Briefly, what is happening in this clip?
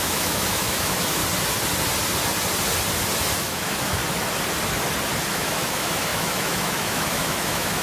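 Waterfall and rushing creek water.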